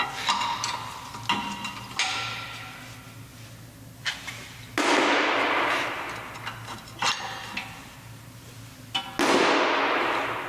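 Metal clinks and knocks of hand tools against the rear brake caliper and pads of a VW Polo 6R, some with a short metallic ring. About five and nine seconds in, two loud sudden noises each fade away over about two seconds.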